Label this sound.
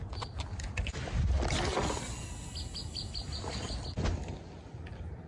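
bird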